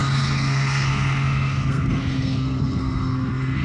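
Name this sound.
ultralight aircraft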